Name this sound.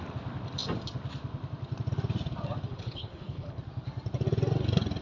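motorcycle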